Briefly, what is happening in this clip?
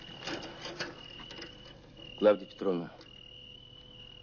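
Crickets chirping in a steady, slightly pulsing high trill.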